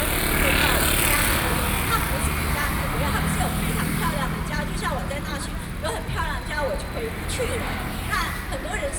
Freedom Plaza, Taipei City - Opposition to nuclear power
Famous writer, speech, Opposition to nuclear power
Binaural recordings
9 August 2013, ~21:00